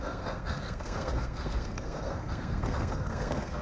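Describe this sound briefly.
Wind buffeting an action camera's microphone on a fast mountain-bike descent, with the bike clattering and rattling over rough ground.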